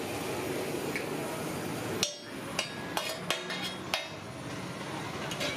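Metal spatula tapping and scraping on a large flat iron griddle (tawa): a series of sharp metallic clacks with a short ring, starting about halfway through, over a steady background hum of the stall.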